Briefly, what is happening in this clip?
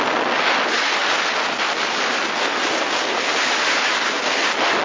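Wind buffeting the microphone of a camera filming from a moving car, over the car's road noise.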